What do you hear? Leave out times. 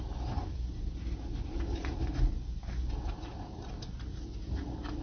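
Small plastic parts of a Magic Square MS-B54 Tornado transforming robot figure being handled and pressed together: scattered light clicks and taps at irregular intervals as pegs are worked into their holes, over a low steady hum.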